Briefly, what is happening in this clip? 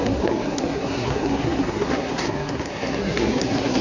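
Steady rush of surf and wind, with the crinkle of a plastic bag being handled as bait fish is unwrapped by hand.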